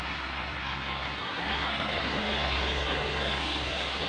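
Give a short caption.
Toll-road traffic: cars and coaches passing at speed, a steady rush of tyres and engines over a deep low rumble.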